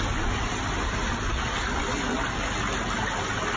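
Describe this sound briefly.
Water running steadily over rocks in a small stone-lined stream channel, a constant rushing.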